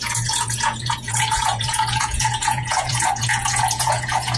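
Chicken broth pouring in a steady stream into a plastic measuring cup.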